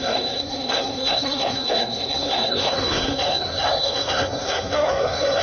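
Electric motor and geared drivetrain of an RC rock crawler whining as it crawls slowly down a wooden ramp, its pitch wavering with the throttle.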